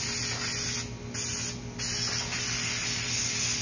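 Aerosol can of spray adhesive hissing as it is sprayed, in three bursts with two short breaks in the first two seconds.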